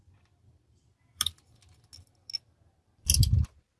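A few sparse metallic clicks and clinks of a rusty steel bracket and tools being handled, then, a little over three seconds in, a short burst of rapid clicking from a ratchet wrench turning a bolt on a truck air compressor.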